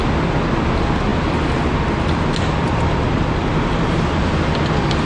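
Steady low rumble of a moving road vehicle, with an even hiss of road noise over it.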